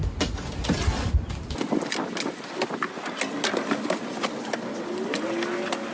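Cardboard box being cut open with a knife and unpacked: a run of sharp scrapes and clicks of the blade through packing tape and cardboard, then flaps and packing handled.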